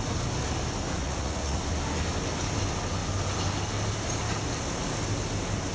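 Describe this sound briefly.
Fire engine running steadily as it pumps water to a hose line, with the hiss of the hose stream spraying onto pavement. The steady low drone is under it throughout.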